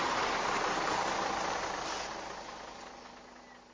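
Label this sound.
traffic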